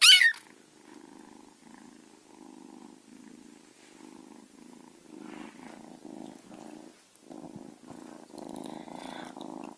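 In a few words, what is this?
cat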